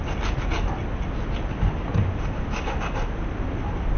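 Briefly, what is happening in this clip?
A small kitchen knife paring the peel off a fruit held in the hand: faint, irregular scraping and cutting strokes.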